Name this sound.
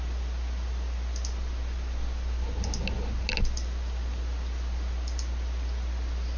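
computer mouse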